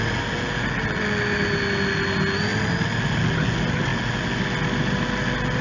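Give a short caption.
Helion Animus 18SC RC short-course truck driving fast on pavement: a steady electric-motor and gear whine over rough tyre noise.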